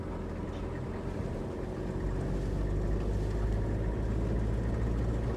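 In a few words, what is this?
car engine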